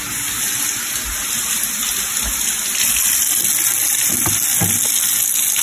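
Kitchen faucet running into a stainless steel sink while hands are washed under the stream. The water gets louder about two and a half seconds in.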